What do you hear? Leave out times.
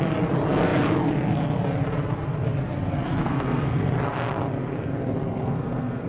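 Loud jet noise from the F-35A Lightning II's single F135 afterburning turbofan as the fighter manoeuvres overhead. The noise has a phasing quality.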